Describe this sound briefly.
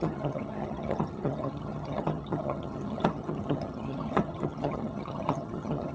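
GE dishwasher mid-cycle, water spraying and sloshing inside the tub with frequent irregular splashes against the racks and door.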